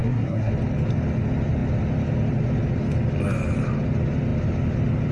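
Engine of a large vehicle, such as a tour bus, idling: a steady low rumble.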